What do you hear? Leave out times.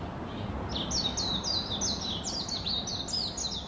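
Small birds chirping.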